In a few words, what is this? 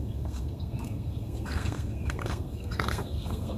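book pages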